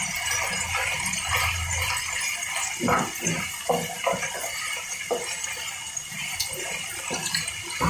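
Chopped onions and bell peppers frying in a nonstick pan, giving a faint steady sizzle. A wooden spatula scrapes and taps against the pan as the vegetables are stirred, in a run of short strokes from about two and a half seconds in.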